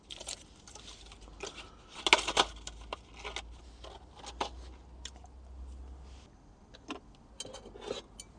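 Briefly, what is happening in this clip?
A person eating cup ramen noodles and gimbap with chopsticks: irregular chewing, crunching and biting noises with scattered sharp clicks.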